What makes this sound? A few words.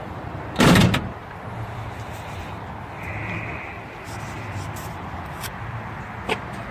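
car door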